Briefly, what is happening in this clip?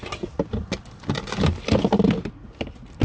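Handling and rummaging noises as things are taken out and moved about: a string of knocks, clicks and rustles.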